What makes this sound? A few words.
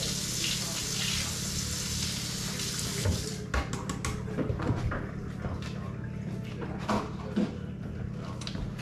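water tap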